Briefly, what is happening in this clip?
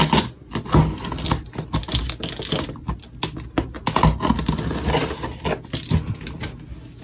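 Hands unboxing a cardboard shipping box: a clear plastic packing-list pouch and tape crinkling and peeling off, cardboard flaps being pulled open, with scattered sharp clicks and knocks.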